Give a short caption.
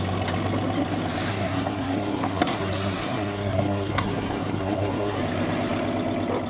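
Large forklift's engine running steadily as it carries and sets down a heavy rolled-up tank track, with a few short knocks.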